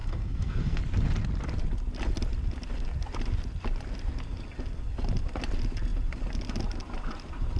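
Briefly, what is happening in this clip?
Mountain bike rolling down a rocky track, its tyres crunching over loose stones and the bike rattling with frequent irregular knocks, under a steady rumble of wind on the microphone.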